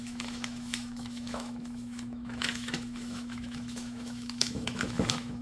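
A sheet of paper being folded and creased by hand on a tabletop, rustling and crinkling in short scattered bursts that grow busier near the end. A steady low hum runs underneath.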